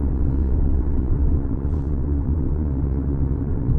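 Steady low rumble of a car in motion heard from inside the cabin: engine and road noise.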